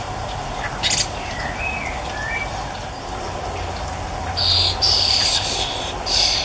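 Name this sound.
starling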